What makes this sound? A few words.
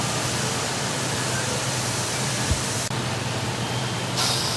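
fire hose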